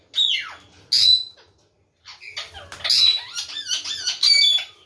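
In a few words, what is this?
parakeet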